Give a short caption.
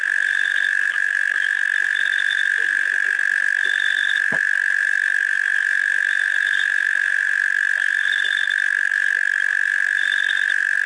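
Night chorus of frogs at a waterhole: a steady, unbroken high trill.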